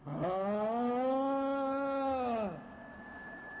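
A man's voice holding one long vocal note for about two and a half seconds, its pitch arching slightly and dropping as it ends. It is a vocal imitation of a surge of energy coming back up in a hall.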